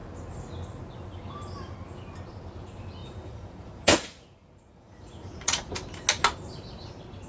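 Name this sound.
air rifle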